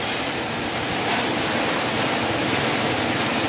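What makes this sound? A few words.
ambient noise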